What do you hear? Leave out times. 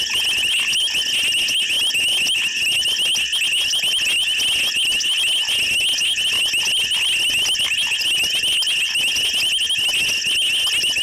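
Loud, dense night chorus of many high-pitched calls merging into one steady, shrill trill.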